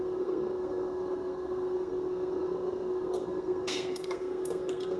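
A steady hum, with a quick string of six or seven small sharp clicks and taps from hands working at the oscilloscope's probes and controls, starting about four seconds in.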